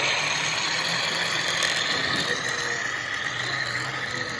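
HO scale model freight train rolling past close by, its metal wheels on the rails making a steady rolling hiss that slowly fades as the covered hopper cars go by behind the diesel locomotive.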